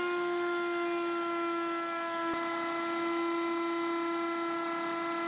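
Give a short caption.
Table-mounted router spinning a pattern cutting (flush-trim) bit at full speed while trimming East Indian rosewood flush with purpleheart: a steady high motor whine over the hiss of cutting.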